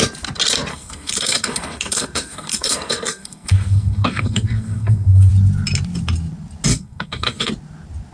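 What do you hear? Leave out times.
Hand wrench clinking on the drill press motor's mounting nuts and bolts as they are tightened: a long run of light, irregular metallic clicks and taps.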